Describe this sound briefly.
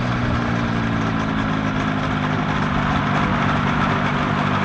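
Air Command gyrocopter's engine idling steadily.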